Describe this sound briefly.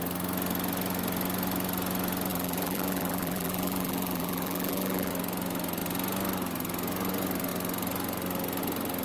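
Briggs & Stratton 5 HP single-cylinder four-stroke engine on a Poulan push mower running on its own after a cold start.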